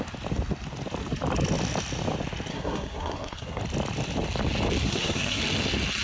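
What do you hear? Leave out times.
Small four-stroke nitro engine of an RC Corsair model idling, firing unevenly as a rapid, irregular run of pops.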